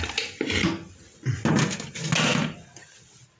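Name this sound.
water tap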